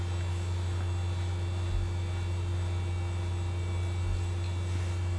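Steady low electrical hum with a few faint, thin steady tones above it, unchanging throughout.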